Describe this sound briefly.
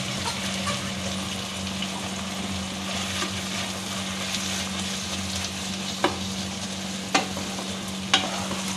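Taro stolons and chopped prawns sizzling in mustard oil in a wok while a spatula stirs them.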